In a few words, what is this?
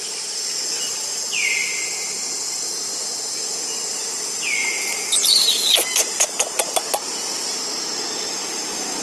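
insects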